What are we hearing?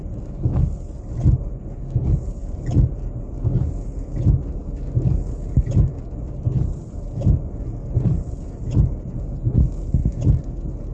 Sound effects > Vehicles
VEHMech-Samsung Galaxy Smartphone, CU Windshield Wipers, Interior Nicholas Judy TDC
Windshield wipers. Interior perspective.
Phone-recording, interior, windshield-wipers